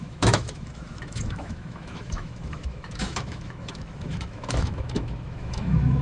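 Sharp knocks and clatter in a small boat while a mud crab pot is hauled in, over a low steady rumble that grows louder near the end.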